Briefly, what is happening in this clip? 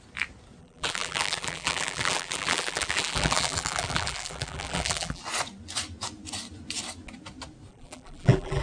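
Cookies crushed inside a plastic zip-top bag with a wooden rolling pin.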